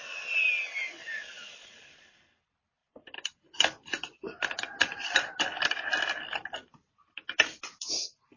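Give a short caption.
Angle grinder winding down after being switched off.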